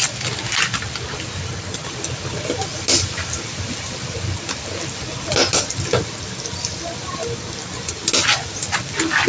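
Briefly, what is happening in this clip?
Metal spatula scraping and knocking against a metal wok as chicken pieces are stirred: irregular clinks and scrapes, several of them sharp and loud.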